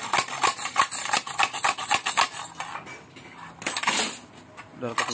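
Rapid metallic clinking, about four or five knocks a second, of a steel rod worked back and forth inside a CMS aftermarket motorcycle muffler to knock loose its tack-welded internal baffle. The clinking stops about two and a half seconds in, and a short scraping rush follows about a second later.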